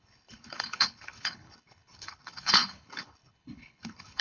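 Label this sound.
rustling brush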